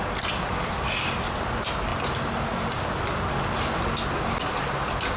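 Scattered light clicks and taps of fingers and food on plates as several people eat by hand, over a steady low hum.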